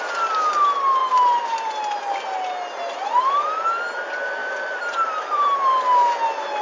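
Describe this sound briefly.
Police car siren on a slow wail, heard inside the moving squad car: each cycle rises quickly.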